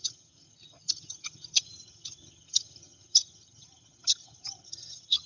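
A person eating boiled armored suckermouth catfish close to the microphone: about nine sharp, irregular clicks and crunches as the hard-skinned fish is chewed and picked apart, over a steady high hiss.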